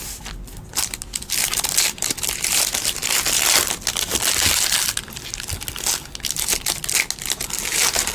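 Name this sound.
card pack wrapper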